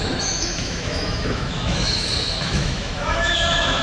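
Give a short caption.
Futsal being played on a hardwood court in a large hall: the ball thudding off feet and the wooden floor, shoes squeaking in short chirps, and players' shouts, all echoing in the hall.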